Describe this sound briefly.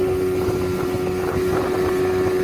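A steady engine drone that holds one pitch throughout, with wind noise on the microphone.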